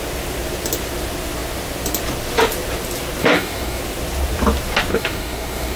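A few short clicks and knocks, the sharpest about three and a half seconds in, with a brief low thump, over a steady low hum: handling noise as a small handheld camera is picked up and moved.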